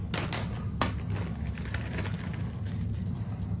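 Small plastic zip-lock bags crinkling and clicking as they are handled and opened, with a few sharp crackles in the first second, then softer rustling. A low steady hum runs underneath.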